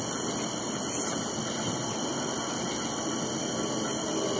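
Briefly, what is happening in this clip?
Steady high-pitched chorus of crickets and other summer insects.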